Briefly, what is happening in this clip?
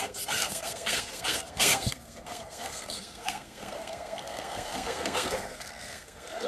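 Electric motor and gearbox of an RC rock crawler whining, rising and falling in pitch with the throttle, with scattered clicks and scrapes as it crawls over stones and rubble.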